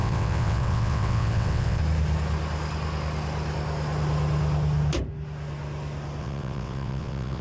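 Edelbrock-supercharged 5.7 L Hemi V8 of a 2012 Ram 1500 idling steadily while it warms up just after starting. About four and a half seconds in, the truck's hood is slammed shut with one sharp bang, and the idle carries on quieter, muffled under the closed hood.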